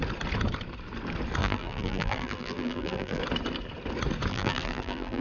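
Mountain bike descending a rocky dirt trail: tyres crunching over stones and the bike rattling, with many sharp knocks as it jolts over the rocks.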